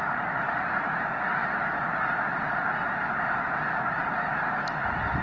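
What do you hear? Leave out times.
A huge flock of snow geese calling in flight: a dense, steady chorus of countless overlapping honks.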